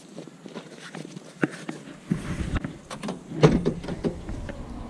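Clicks and clunks of someone getting into a car, with a loud knock like a car door shutting about three and a half seconds in, over a low rumble that comes in a little after two seconds.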